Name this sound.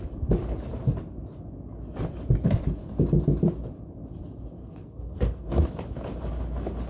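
plastic wrapping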